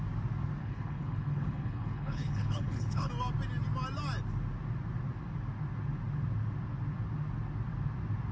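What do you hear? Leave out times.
Steady low rumble of a car driving through a road tunnel, heard from inside the cabin: tyre and engine noise.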